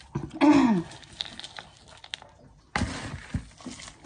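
Crumbly rustling and crunching of potting soil being handled and pressed in around monkey tail cactus stems in a bowl, loudest a little after halfway. About a second in, a short sound slides down in pitch like a brief hum, the loudest moment.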